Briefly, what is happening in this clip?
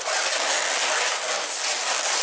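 Latex modelling balloons rubbing and squeaking against each other as a long blue balloon is twisted and wrapped around a body of red balloons, a continuous crackly rubbing with many small squeaks.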